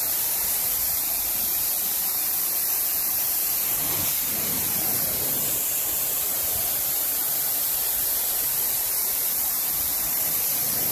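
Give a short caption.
Carpet-cleaning extraction wand working the carpet: its spray and vacuum suction make a steady, loud hiss.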